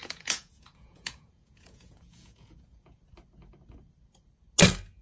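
Light clicks and rattles as a VSR-10 spring-powered, bolt-action airsoft sniper rifle is handled and loaded with a BB. About five seconds in comes one sharp, loud shot as the spring piston releases and fires a BB through the chronograph.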